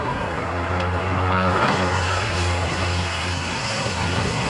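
Small centrifugal pumps running with a steady hum as they feed baking-soda water and vinegar into the glass reaction chamber, over an even hiss of the foaming CO2-filled mixture spraying out of the nozzle.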